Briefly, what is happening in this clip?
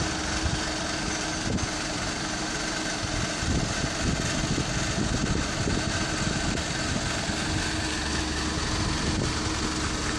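Engines running steadily, from street traffic and clean-up machinery such as backhoe loaders, with a few short low thumps.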